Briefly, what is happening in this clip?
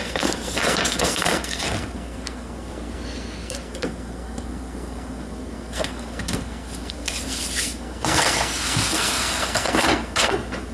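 Plastic clicks, taps and scrapes of a protein-powder scoop working in the tub and against a plastic shaker bottle, coming in three spells of quick rattling separated by quiet.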